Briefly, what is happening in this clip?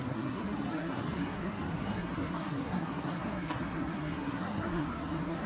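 Insulation foam sheet cutting machine running: a steady mechanical noise with a constant hum.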